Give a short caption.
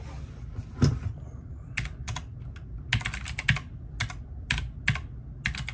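Typing on a mechanical keyboard.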